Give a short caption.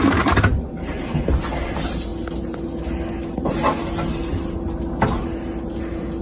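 Spatula scraping and scooping hash browns across a stovetop griddle.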